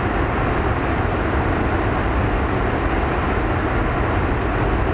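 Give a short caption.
Steady low rumble of wind buffeting the microphone, over the rush of the fast-flowing river past the rocky bank.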